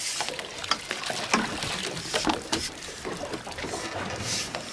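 A landing net being hauled out of the sea: water splashing and streaming off the mesh as it is lifted, with irregular sharp knocks and taps of the net's pole and frame against the boat's side.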